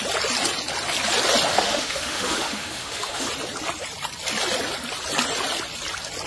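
Water running and splashing, an uneven, continuous noise.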